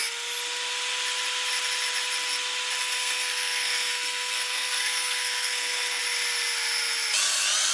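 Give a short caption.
Small electric power tool working wood.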